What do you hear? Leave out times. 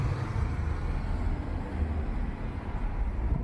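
City street traffic: cars passing in a steady wash of road noise with a heavy low rumble.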